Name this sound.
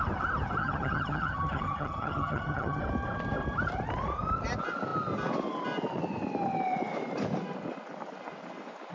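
siren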